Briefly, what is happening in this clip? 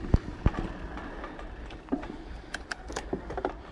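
Mountain bike rolling along a trail: irregular clicks and rattles from the bike over a steady low rumble.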